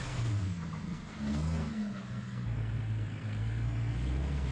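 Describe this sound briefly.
Four-wheel-drive wagon engines, a Toyota LandCruiser 80 Series and a Nissan GQ Patrol, working off-road up a slippery rutted clay track.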